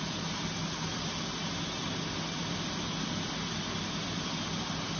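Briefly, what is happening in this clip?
Plastic extrusion line for lollipop sticks running: a steady low machine hum under a constant high hiss.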